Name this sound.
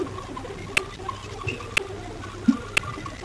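clock tick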